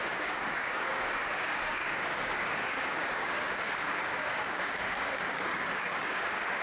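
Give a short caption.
Large audience applauding, a dense and steady clapping that holds without a break.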